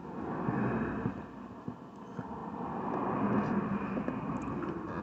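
A passing vehicle: its noise swells in, stays up for several seconds, then fades away about four and a half seconds in, with a few faint clicks over it.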